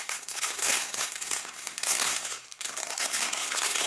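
Small plastic bags of diamond-painting drills crinkling as they are handled, in irregular crackly bursts.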